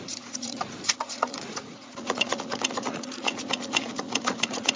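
A power ratchet driving in the engine cover bracket screws: a steady motor whir with rapid ratchet clicking.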